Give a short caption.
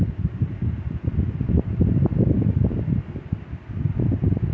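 Uneven low rumble of air buffeting the microphone, fluttering throughout.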